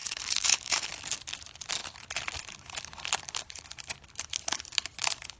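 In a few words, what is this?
plastic wrapper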